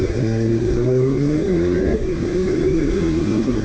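2000 Yamaha R1's inline-four engine accelerating hard, its pitch climbing for about two seconds, dropping at a gear change and then pulling steadily again.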